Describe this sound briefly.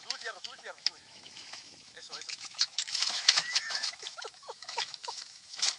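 Indistinct voices talking and calling out, with scattered short clicks and knocks.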